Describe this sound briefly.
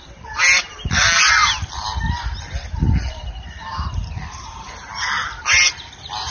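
A flock of white domestic geese honking, with short harsh calls coming again and again, often overlapping.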